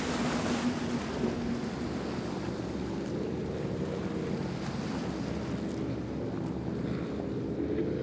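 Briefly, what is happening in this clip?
Mercury Racing 450R supercharged V8 outboards on racing catamarans running past at full speed.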